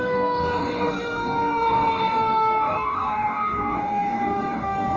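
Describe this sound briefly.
Fire engine siren approaching.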